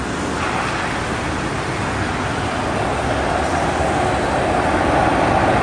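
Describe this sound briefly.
Jet airliner engines running, a steady loud rush with a low hum and slowly gliding whine.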